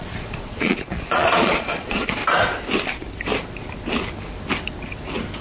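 A person eating a thick smoothie from a spoon: a few short scraping and slurping bursts, spoon against glass among them, starting about half a second in.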